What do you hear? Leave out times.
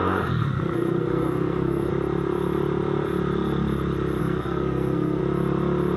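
CFMOTO 300SR's single-cylinder engine running through an aftermarket full-system exhaust while riding slowly in first gear, its note rising and falling several times with the throttle.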